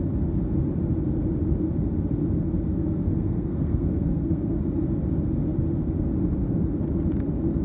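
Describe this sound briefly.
Steady cabin noise inside a Boeing 737-700 climbing after takeoff: the low drone of its CFM56-7B jet engines mixed with the rush of airflow, heavy in the low end and unchanging.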